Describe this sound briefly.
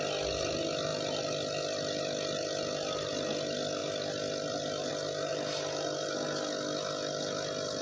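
Aquarium air pump humming steadily, with air bubbling up through the tank water.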